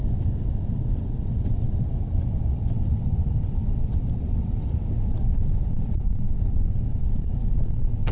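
A car driving through deep snow, heard from inside the cabin: a loud, steady low rumble that grows louder about five seconds in, with two sharp clicks near the end.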